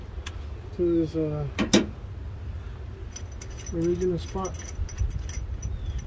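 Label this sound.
ratchet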